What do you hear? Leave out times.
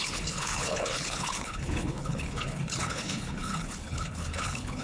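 Wire whisk stirring a thin liquid in a stainless steel pot: cold water being whisked into custard powder, milk powder and sugar. It makes irregular sloshing and scraping with light clicks of the wires against the pot.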